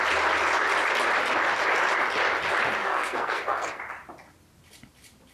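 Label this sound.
applause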